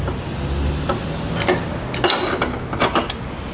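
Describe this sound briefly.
Small metal clicks and taps of a steel screwdriver and the metal slide plate against the Singer 503A sewing machine's needle plate and spring, about ten scattered sharp ticks.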